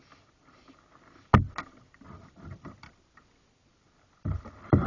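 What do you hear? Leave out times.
Plastic kayak hull scraping and rattling over gravel as it is dragged ashore, in two long stretches with a pause and a single knock in between.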